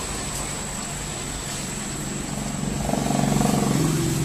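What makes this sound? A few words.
traffic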